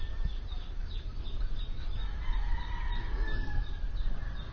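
A rooster crowing once, a long held call starting about two seconds in, with repeated short high chirps and a low rumble underneath.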